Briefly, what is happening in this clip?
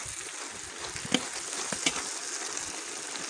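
Sliced onions frying in hot oil in a plov kazan.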